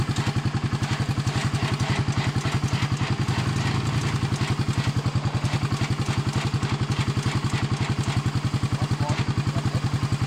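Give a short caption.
ATV engine idling steadily close by, with an even, rapid pulsing exhaust beat.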